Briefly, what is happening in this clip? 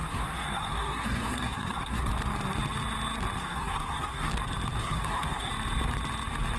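TM 125 cc two-stroke KZ2 shifter kart engine running at racing speed, heard from the kart's onboard camera, its note rising and falling over and over as the driver accelerates, brakes and corners.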